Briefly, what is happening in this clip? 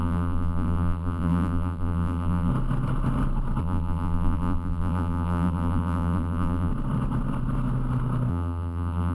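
Motorcycle engine running steadily while riding, its pitch shifting a little as the throttle changes, with wind rushing over the bike-mounted camera's microphone.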